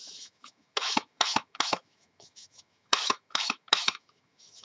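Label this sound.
ink pad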